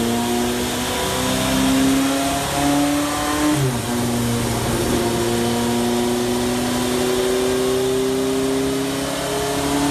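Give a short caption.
Kawasaki Z1R's air-cooled inline-four running a pull through the gears on a chassis dyno. The engine note climbs steadily in each gear and drops sharply at three upshifts, each gear's climb longer than the one before.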